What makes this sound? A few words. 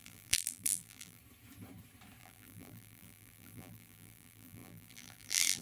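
drill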